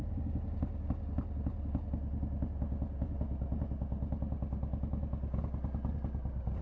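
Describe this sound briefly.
Harley-Davidson Low Rider S V-twin engine running as the motorcycle rides along, with a fast, even pulsing.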